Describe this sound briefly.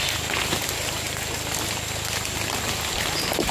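Amazon rainforest ambience: scattered short bird calls over a thin, steady high tone, with footsteps and leaf rustle as someone walks through the undergrowth.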